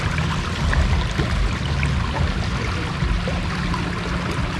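Steady rush of muddy floodwater flowing through and past a mesh fish trap net, with a low rumble underneath.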